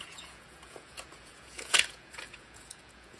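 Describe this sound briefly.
Cardboard card boxes and playing cards being handled: scattered light clicks, taps and rustles as the cards are fanned and the boxes are moved.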